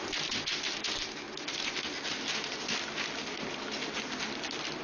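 Havanese puppies' paws scrabbling on the newspaper lining their pen: a run of light crackles and clicks, busiest in the first second or so, then sparser.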